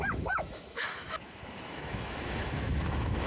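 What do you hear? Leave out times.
A small dog yipping in two quick clusters of short high-pitched calls, over the low wash of waves breaking on a beach.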